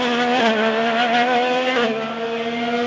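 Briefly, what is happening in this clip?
IndyCar race cars with 2.2-litre twin-turbo V6 engines and the 2024 hybrid energy-recovery system at speed on a road course, at full racing volume. The engine note drops through downshifts under braking and climbs again through the gears, over and over, with two long sweeps down and back up.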